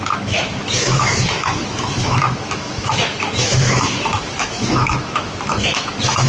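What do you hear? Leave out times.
Automatic packaging line, a filling and sealing machine, running: a steady mechanical clatter of clicks and knocks.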